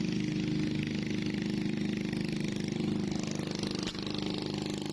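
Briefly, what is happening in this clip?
A small engine running steadily, a close, even hum.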